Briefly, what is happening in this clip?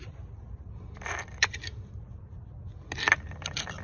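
Stiff plastic blister packs of wire brushes and grinding discs crackling and scraping on concrete as they are handled and set down, in several short bursts.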